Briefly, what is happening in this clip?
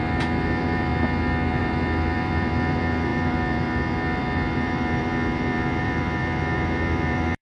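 Airliner cabin noise in flight.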